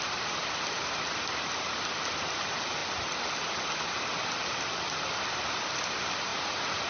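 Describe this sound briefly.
Heavy rain falling steadily as an even hiss, with scattered faint taps of individual drops.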